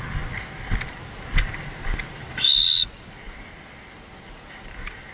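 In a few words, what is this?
whistle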